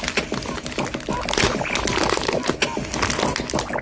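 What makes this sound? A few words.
candy wrapper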